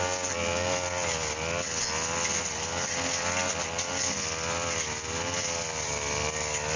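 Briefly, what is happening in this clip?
Backpack brush cutter engine running at working speed while cutting grass.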